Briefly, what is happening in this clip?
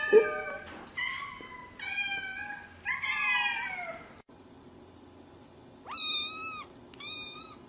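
Domestic cats meowing in a series of clips. First comes a quick run of meows.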